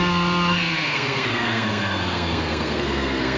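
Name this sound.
string trimmer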